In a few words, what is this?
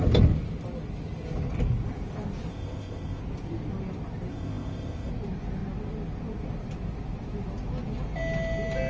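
metro train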